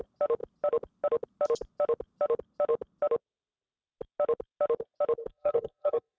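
Video-conference exit tone repeating as participants leave a Webex meeting: a rapid run of short, identical beeps, about two and a half a second, that pauses for about a second partway through and then resumes.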